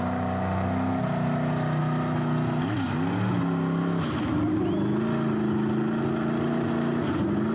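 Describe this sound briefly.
Engine of a lifted Chevrolet mud truck on tractor tires, revved up and down over and over while the truck creeps along.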